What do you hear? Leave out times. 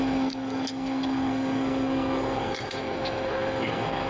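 Tow truck winching a car: a steady pitched whine from the truck's winch drive and engine running under load. The pitch steps slightly a couple of times.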